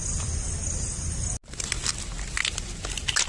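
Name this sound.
mussel shells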